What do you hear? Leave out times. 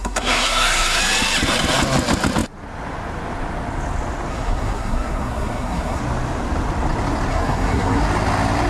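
Motor vehicle engine sound running and building.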